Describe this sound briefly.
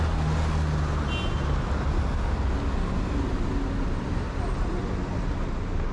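City street traffic: a steady hum of passing cars.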